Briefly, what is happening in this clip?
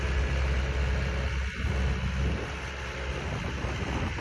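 Massey Ferguson diesel tractor engine working hard under load as it drags a weight-transfer pulling sled, running steadily.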